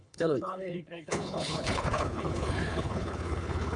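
A blue farm tractor's diesel engine starts suddenly about a second in, then runs steadily with an even low pulse.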